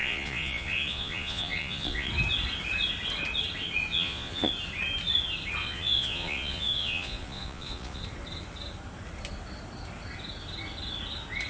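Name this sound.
kitten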